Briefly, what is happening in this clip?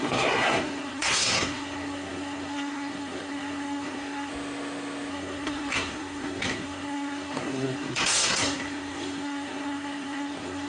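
Pieces of flat steel bar knocking and clattering against a metal work table as they are handled and positioned.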